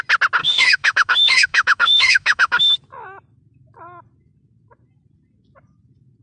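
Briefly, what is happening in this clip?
Grey francolin calling.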